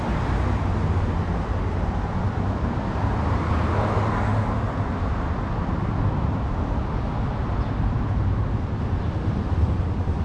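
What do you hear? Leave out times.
City street traffic: motor vehicles running by with a steady low rumble.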